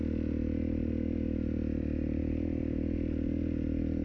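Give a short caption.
Honda CRF250L's single-cylinder four-stroke engine running under way on a dirt road.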